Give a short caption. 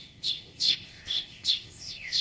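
Birds chirping without a break.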